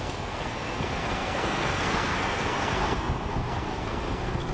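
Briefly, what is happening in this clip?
Motorcycle riding along a town street: steady wind rumble on the handlebar-mounted microphone over the bike's engine and the passing traffic.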